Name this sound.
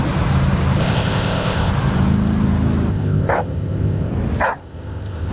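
dog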